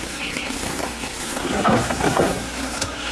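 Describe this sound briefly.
Outdoor countryside ambience: small birds chirping now and then over a steady low background.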